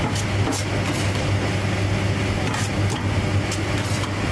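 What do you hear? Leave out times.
A steady, loud low engine hum runs throughout, with scattered sharp metal clinks and scrapes as a steel spoon scoops shawarma filling from a steel serving tray.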